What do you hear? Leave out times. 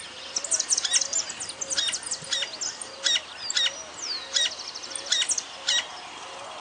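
Several wild birds singing together.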